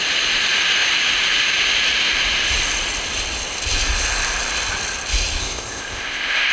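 Surf breaking and washing over a shingle beach, a steady hiss that swells and eases, with a couple of low bumps on the microphone about three and a half and five seconds in.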